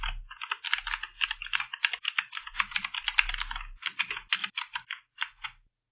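Typing on a computer keyboard: a quick, dense run of keystrokes with a few short pauses, stopping shortly before the end.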